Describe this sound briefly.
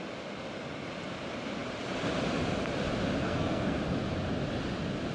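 Sea surf washing and breaking against a rocky shore, with wind buffeting the microphone.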